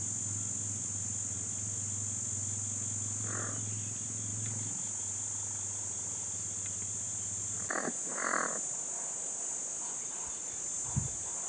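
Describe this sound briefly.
Insects chirring steadily in one high, unbroken trill.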